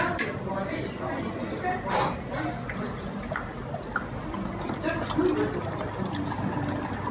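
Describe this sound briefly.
Bourbon poured from a glass bottle through a funnel into a small oak barrel, running and trickling steadily, with a few sharp clicks along the way.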